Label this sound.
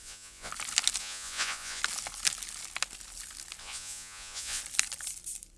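chalk crushing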